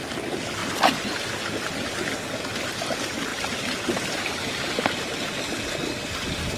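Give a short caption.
Water running and splashing steadily in a concrete koi tank as it is pumped down.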